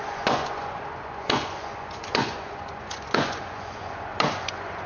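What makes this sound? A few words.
axe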